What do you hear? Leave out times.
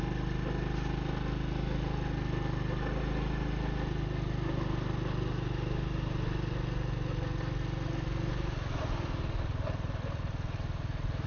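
Motorbike ride heard from the bike: the engine runs steadily under constant road noise and a heavy low rumble.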